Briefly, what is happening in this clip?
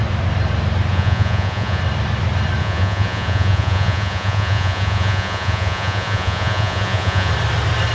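Freight train with EMD SD70ACe and GE ES44DC diesel locomotives approaching and rolling onto a bridge overhead.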